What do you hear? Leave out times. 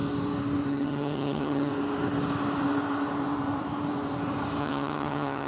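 Airbus A320-232 on final approach: the drone of its two IAE V2500 turbofan engines.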